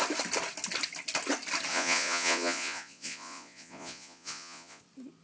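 A dog splashing in the water of a toilet bowl with its head and paws, a rapid irregular run of splashes that thins out over the last couple of seconds.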